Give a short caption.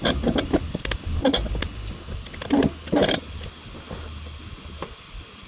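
Scattered clicks and knocks of a metal paintless-dent-repair glue-pulling lifter being handled and set in place over a glue tab on the car body.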